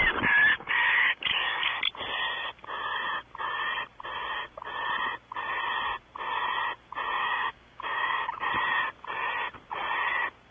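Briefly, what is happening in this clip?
Barn owl giving a long run of short, rasping hiss calls.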